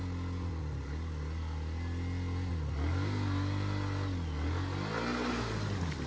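Hero Xtreme 125R's single-cylinder engine revving as the motorcycle rides into a fast-flowing river; the revs dip and rise several times. Water splashes around the bike through the middle of the stretch.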